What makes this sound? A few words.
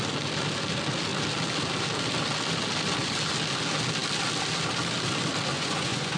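rain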